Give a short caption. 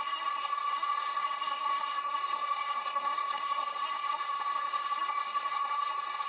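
Vintage Karger lathe running from a VFD-driven motor, giving a steady high-pitched whine made of several even tones, while a twist drill bores into the spinning metal workpiece.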